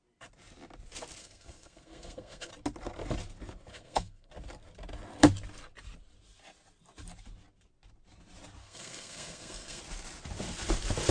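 A cardboard helmet box is handled and a replica football helmet in a plastic bag is pulled out of it: scraping and rustling of cardboard and plastic, starting after about a second of quiet, with a sharp knock about five seconds in and loud plastic crinkling near the end.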